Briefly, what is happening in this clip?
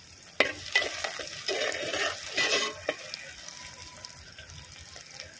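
Shallots, garlic and curry leaves sizzling in hot oil in a clay pot.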